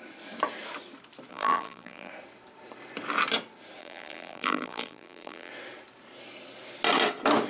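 Kitchen knife cutting a piece off a smoked turkey breast on a dinner plate, the blade scraping and clinking against the plate in scattered strokes, with the loudest clatter near the end.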